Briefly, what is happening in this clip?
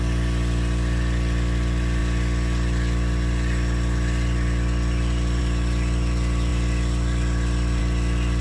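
Water filtration pump of a benchtop wire EDM running with a steady hum and hiss, keeping the cutting water clear.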